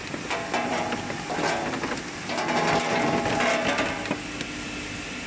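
Oyster cleaning machine running, its stainless wire-mesh conveyor carrying oysters, with the shells clattering and knocking against the mesh and each other over a steady machine hum. The clatter eases off near the end, leaving the hum.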